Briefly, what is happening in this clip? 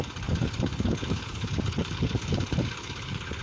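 Diesel tractor engine running at low speed, its rumble broken by many irregular low thuds.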